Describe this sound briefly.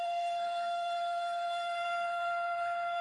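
Erick 2 hp fire siren sounding a full alert, held at full speed on one steady, unwavering tone.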